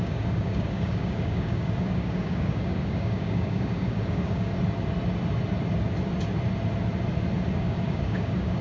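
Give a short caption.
Steady cabin noise of an Embraer ERJ-175LR in the climb after takeoff: a deep, even roar from its wing-mounted GE CF34-8E turbofans and the airflow, heard from a window seat over the wing, with a faint steady hum tone above it.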